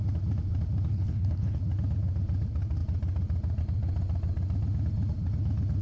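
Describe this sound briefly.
Motorcycle engine running at low speed, a steady rapid low pulse.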